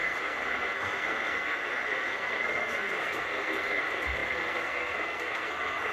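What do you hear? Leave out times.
Model trains running on the layout, a steady rolling sound that keeps up without a break.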